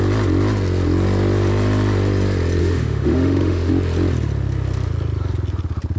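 Hengjian CB250's single-cylinder four-stroke dirt-bike engine pulling up a steep climb, its revs rising and falling with the throttle. About four seconds in it drops to a slower, even chugging beat.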